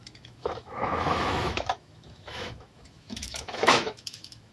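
Handling noises from the amplifier's input-jack circuit board being worked on: a scraping rustle about a second long starting about a second in, then a cluster of sharp clicks and knocks around four seconds in.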